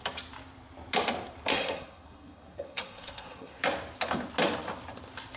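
Socket ratchet tightening the mounting bolts of a snowmobile's rear bumper: a series of sharp, irregular clicks and metal knocks as the handle is worked.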